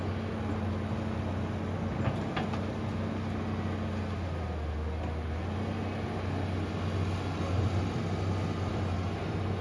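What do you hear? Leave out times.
Komatsu PC150-5 excavator's diesel engine running steadily while it works, its pitch dipping briefly several times, with a few knocks.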